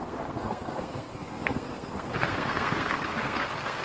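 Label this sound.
wind noise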